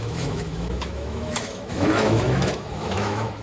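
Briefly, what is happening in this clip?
Converted 1971 Vespa Primavera's 72-volt electric hub motor whirring, with tyre noise on concrete, as the scooter pulls away down a driveway.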